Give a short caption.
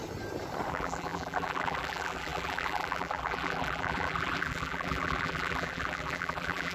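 Small motorboat under way: its engine running steadily under a continuous rushing noise.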